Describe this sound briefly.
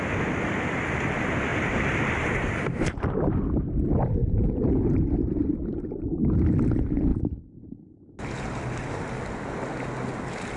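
Whitewater rushing through a river play wave.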